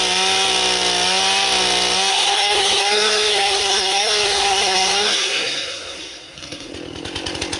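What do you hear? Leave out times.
Stihl MS 261 C-M chainsaw's two-stroke engine free-revving with no wood being cut.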